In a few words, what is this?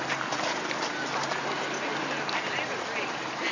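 horse hooves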